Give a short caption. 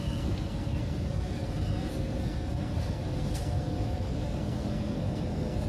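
SMRT Kawasaki C151 electric multiple unit running, heard from inside the carriage: a steady rumble of wheels on the track with a few light clicks.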